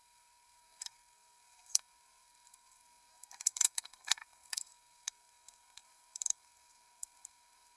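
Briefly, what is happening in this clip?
Scattered light clicks and taps as a small wooden box and a paintbrush are handled and set against the table.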